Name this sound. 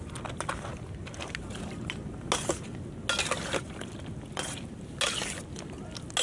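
spatula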